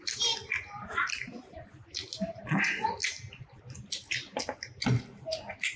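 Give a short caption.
Close-miked eating sounds: wet chewing and lip-smacking clicks, with fingers squishing rice and curry on plates.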